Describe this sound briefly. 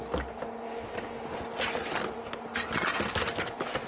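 Stiff clear plastic clamshell packaging crackling and snapping as it is pulled open.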